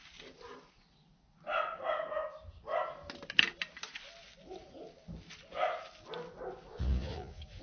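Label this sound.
wire brush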